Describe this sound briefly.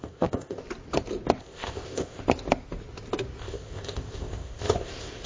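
Hands groping around in a car's engine bay for a dropped bolt: scattered small clicks and knocks of metal and plastic parts.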